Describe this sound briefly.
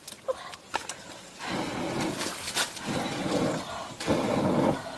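Dry sticks and twigs snapping and clicking as they are pushed into a small wood fire.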